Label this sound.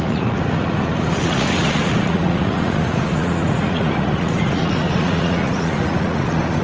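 lapping waves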